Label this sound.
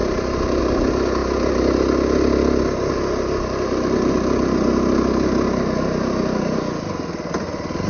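motorcycle engine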